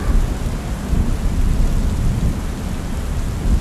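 Steady rain falling, an even hiss with a low, uneven rumble underneath.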